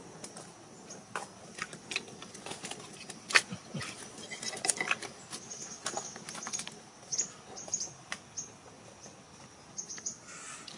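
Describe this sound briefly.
Irregular clicks, rustles and squelches from rubber boots stepping in wet mangrove mud and from handling a nylon net crab trap. A steady high insect buzz runs behind them.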